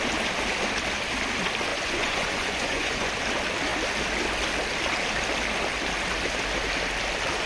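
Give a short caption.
Steady rain falling on the open surface of a flooded lake: an even, unbroken patter of many small drops on water.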